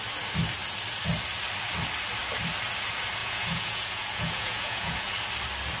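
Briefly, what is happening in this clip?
Rice murukku dough frying in hot oil.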